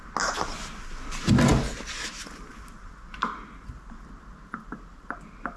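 Handling knocks and clicks while topping up the motorcycle's engine oil: a click about half a second in, a heavier thump near two seconds, another click, then a run of small light ticks near the end.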